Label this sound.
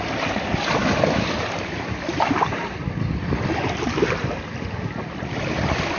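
sea waves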